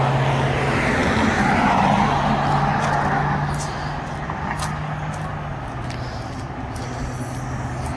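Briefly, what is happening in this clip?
Street traffic.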